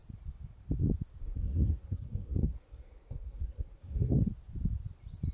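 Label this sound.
wind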